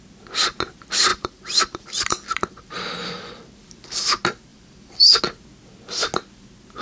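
Whispered "sksk" ASMR mouth sounds: short hissing syllables repeated about every half second, with sharp wet mouth clicks between them, made close to a binaural microphone. About two and a half seconds in comes one longer breathy hiss.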